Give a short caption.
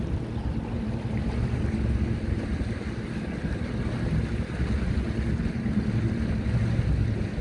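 Boat's outboard motor running steadily at trolling speed, with wind on the microphone and water washing past the hull.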